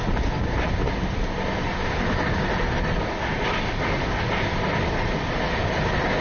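Passenger train running along the track, heard at an open carriage doorway: a steady rumble of wheels on the rails with scattered clicks.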